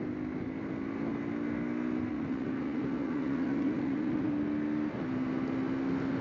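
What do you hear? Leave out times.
Hero Xtreme 200R's carbureted single-cylinder engine accelerating hard, its pitch climbing steadily.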